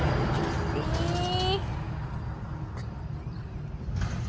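Low, steady outdoor rumble that eases off, with a short rising pitched call about a second in.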